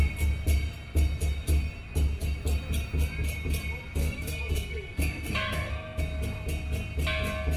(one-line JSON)
{"title": "Chongqing S. Rd., Taipei City - Parade", "date": "2014-02-28 15:09:00", "description": "Parade, Pedestrian, Traffic Sound, In the corner of the street\nPlease turn up the volume a little\nBinaural recordings, Sony PCM D100 + Soundman OKM II", "latitude": "25.05", "longitude": "121.51", "timezone": "Asia/Taipei"}